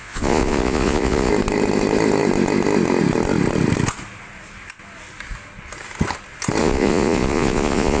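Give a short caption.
Small Ryobi 29 cc two-stroke chainsaw being test-run.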